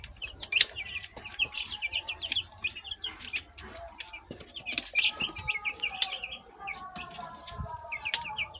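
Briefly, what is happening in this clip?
A brood of broiler chicks about a week old peeping continuously: many short high cheeps overlapping.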